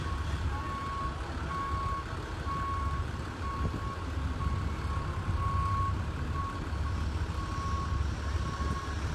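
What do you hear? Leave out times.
SPARTA underground mining boom truck creeping onto a trailer, its back-up alarm beeping at a steady rate over the low running of its engine.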